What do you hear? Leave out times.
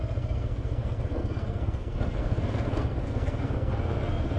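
Motorcycle engine running as the bike is ridden along a rough lane, with road and wind noise.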